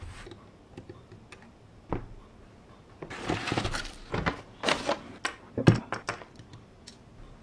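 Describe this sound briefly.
Irregular sharp clicks and knocks of small plastic LEGO pieces, metal tweezers and hands against a tabletop.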